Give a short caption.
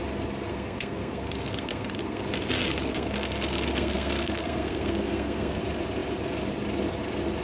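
A lighter being struck: a single sharp click.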